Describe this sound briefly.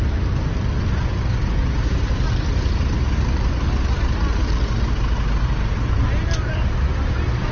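Roadside traffic: the steady low rumble of motorcycle and minibus engines running and passing close by, with the voices of passersby.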